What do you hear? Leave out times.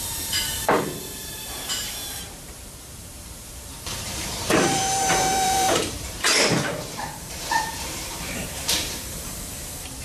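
Repair-shop noises: scattered metallic clanks and knocks over a steady hiss.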